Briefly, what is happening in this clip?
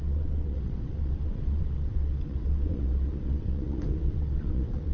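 Steady low background rumble.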